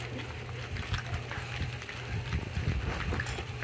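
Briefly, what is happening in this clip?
Several puppies eating dry kibble from a stainless-steel puppy pan: faint, irregular crunching and clicking of kibble against the steel. A low steady hum runs underneath.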